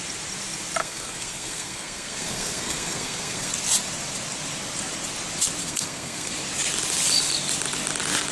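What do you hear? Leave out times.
Nylon hammock webbing strap being wrapped and pulled around a pine trunk.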